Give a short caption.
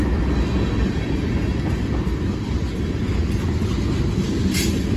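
Freight train rolling past close by: the mid-train distributed-power diesel locomotive goes by first.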